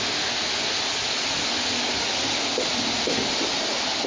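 Roco H0 model trains, an ICE Velaro and a Railjet, running at speed on the layout: a steady rolling whir of wheels on the rails and the locomotive motors, with a few faint short sounds in the second half.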